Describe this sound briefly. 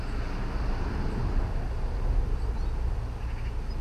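Outdoor background noise.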